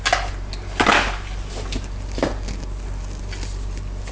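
Foil trading-card packs rustling and crinkling as a gloved hand handles them: a few short rustles, the loudest about a second in, then fainter handling.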